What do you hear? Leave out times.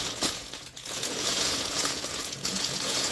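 Plastic packaging crinkling and rustling as it is handled.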